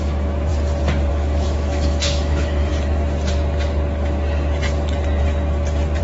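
A stick of butter's paper wrapper being opened by hand: scattered light crinkles and clicks over a steady low hum.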